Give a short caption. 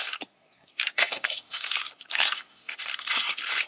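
An ink pad rubbed across notebook paper in a quick series of short scratchy strokes as a page is inked.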